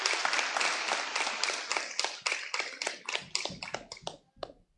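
Congregation applauding. The applause thins to a few scattered claps and stops about four seconds in.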